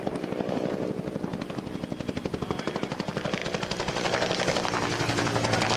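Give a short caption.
Two-bladed helicopter flying past, its rotor beating in a rapid, even chop over a low engine hum.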